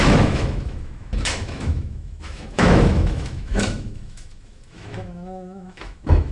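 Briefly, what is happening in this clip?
Repeated bangs and clatter of corrugated metal siding being knocked and pried at with a hand tool to free it from the staples along the top of the stud wall. The blows come in uneven runs.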